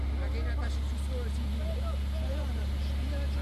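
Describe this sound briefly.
Steady low engine drone, a fire engine's motor running its pump to feed a firefighting hose, with many short voices calling over it.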